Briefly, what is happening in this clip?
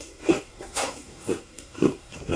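A person biting and chewing a crispy chocolate-coated waffle cookie.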